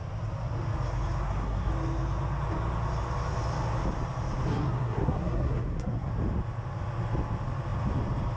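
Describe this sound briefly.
Loud, steady rumbling road and wind noise from a semi-truck's trailer tyres and running gear, heard close up from a camera mounted under the trailer.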